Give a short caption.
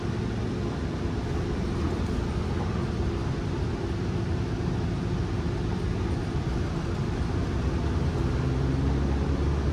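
A Gillig Low Floor transit bus running along the road, heard from inside the passenger cabin: a steady low engine and road drone whose engine note rises and falls a couple of times as the bus changes speed.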